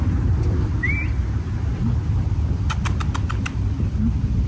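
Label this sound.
outdoor ambience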